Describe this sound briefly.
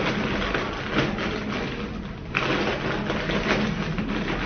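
Plastic courier mailer bag rustling and crinkling in irregular bursts as it is handled and opened.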